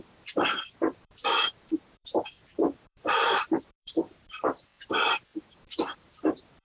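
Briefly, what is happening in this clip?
A man's faint, heavy breathing from the effort of holding a plank.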